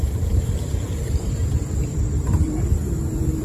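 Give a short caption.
A boat's motor idling with a low, steady hum that shifts slightly in pitch now and then, over a constant low rumble. A few sharp clicks and knocks cut through.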